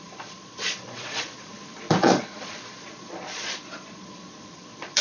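A .22 air rifle fires once, about one and a half seconds in, its pellet striking the hard disk drive at short range with a short double crack. Near the end comes a sharp click, and a faint steady high tone stops with it.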